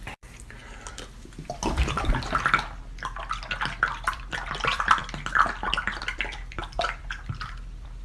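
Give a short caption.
Liquid glugging and gurgling out of an upturned plastic bottle as a man chugs from it, with irregular gulps.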